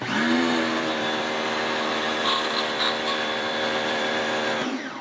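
Black & Decker BW15 electric pressure washer motor and pump starting up about half a second in, pitch rising quickly to a steady run while the water jet sprays, then winding down and stopping near the end. The motor stopping with the spray is the work of its automatic pressure switch.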